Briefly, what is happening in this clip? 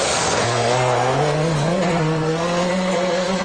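Peugeot 206 WRC rally car driven hard through a corner, its engine at high revs, the pitch climbing and dropping several times with throttle and gear changes, over the hiss of tyres sliding on loose gravel.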